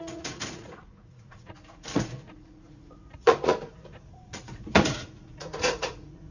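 Clear plastic food covers and containers being handled, stacked and set down on a plastic tray: a string of plastic knocks and clatters, the sharpest about three and a half and five seconds in.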